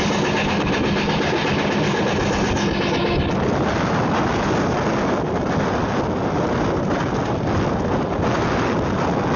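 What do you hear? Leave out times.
Passenger train coach running at speed, a steady rumble of wheels on rail with wind buffeting the microphone at the open doorway.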